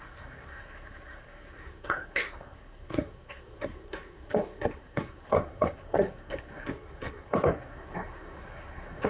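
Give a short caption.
Wooden pestle pounding shredded vegetables in a large wooden mortar.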